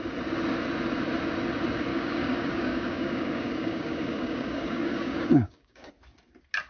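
Handheld gas torch burning with a steady hiss, its flame heating a brass collar on a fuel tank for soldering. It cuts off suddenly about five and a half seconds in, followed by a few light clicks.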